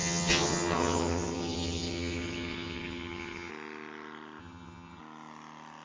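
The 85 cc four-stroke petrol engine of a giant-scale RC Cessna 182 runs steadily under power as the plane lifts off and climbs away, a steady pitched drone that fades as the plane gets further off. A low rumble under it stops about half a second in.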